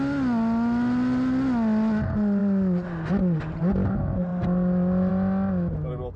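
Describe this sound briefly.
Ferrari 458 Speciale's naturally aspirated 4.5-litre V8 exhaust heard close to the tailpipe while driving.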